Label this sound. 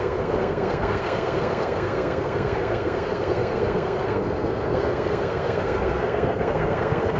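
motorboat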